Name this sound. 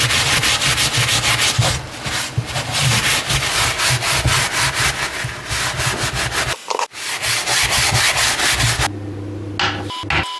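wiping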